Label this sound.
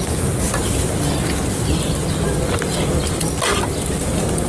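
tongs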